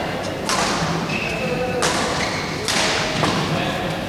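Badminton shuttlecock struck three times by rackets, sharp cracks about a second apart, each with a short echo in a large sports hall.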